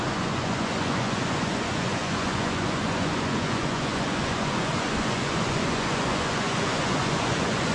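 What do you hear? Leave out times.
Waterfall water rushing in a steady, unbroken hiss.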